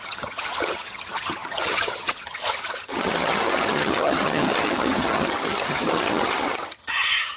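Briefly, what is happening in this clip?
River water splashing and churning as a person wades and thrashes through the current with a large fish, in several short takes that cut from one to the next.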